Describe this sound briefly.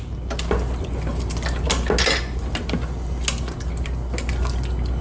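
A slotted spoon stirring a tomato and broth mixture in a Mealthy Multipot's stainless steel inner pot, with irregular clinks and scrapes against the metal.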